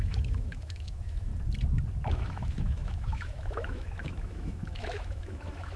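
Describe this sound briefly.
Water splashing and sloshing as a person wades in shallow water and climbs into a canoe, with short knocks against the hull, over a steady low wind rumble on the microphone.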